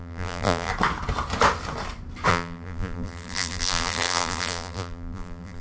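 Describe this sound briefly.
Trading-card box and pack wrappers being opened.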